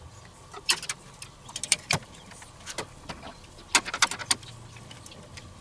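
Metal grill tongs clicking and clinking against a wire rib rack, the grill grate and a metal tray as racks of smoked ribs are lifted off and set down: a series of sharp metallic clicks, with a quick cluster of them about three and a half seconds in.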